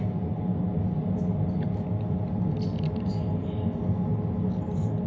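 Steady hum of a small electric motor, with a few faint light clicks of tools.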